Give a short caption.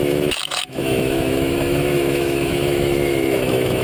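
Dirt bike engine running under load on a trail, its pitch rising and falling constantly with throttle and gear changes.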